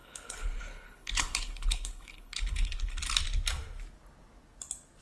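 Typing on a computer keyboard: several short runs of keystrokes with brief pauses between them.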